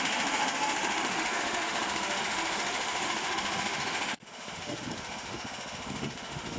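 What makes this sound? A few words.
motor trolley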